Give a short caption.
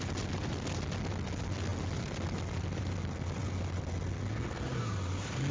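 Supercharged V-drive boat engine running hard under way, heard from on board over the rush of wake and spray.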